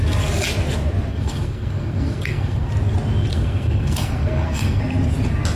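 A person biting and chewing crisp green wax apple (mận), with several short, sharp crunches spread through the seconds.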